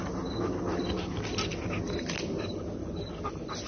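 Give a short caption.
Belgian Malinois chewing and tearing at a raw whole chicken: irregular wet crunches and clicks.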